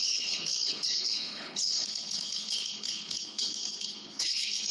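A recording of swiftlet calls played through an amplifier's horn tweeters: a dense, continuous chatter of chirps and sharp clicks.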